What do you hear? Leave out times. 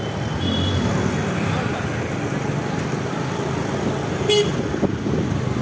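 Busy street traffic heard from a moving two-wheeler: a steady mix of engine and road noise from scooters and auto-rickshaws.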